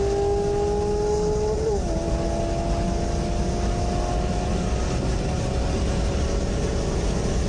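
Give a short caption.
V8 cars racing side by side at full throttle at highway speed, with heavy wind rush over the engine sound. After a cut, an engine pulls hard from about 60 mph: its revs climb steadily and drop sharply at each of three upshifts.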